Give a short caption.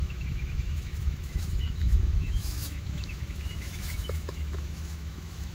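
Low, uneven rumble of wind on the microphone, with a few faint, short, high animal chirps.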